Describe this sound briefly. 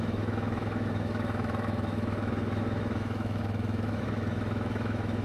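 ATV engine running steadily while the ATV rides along, a constant low hum with no change in pitch or level.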